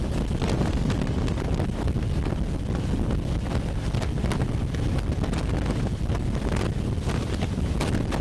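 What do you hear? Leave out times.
Wind buffeting the microphone over the low, steady rumble of a fast-moving express train, heard from the side of a coach. Sharp clicks of the wheels over the track come now and then.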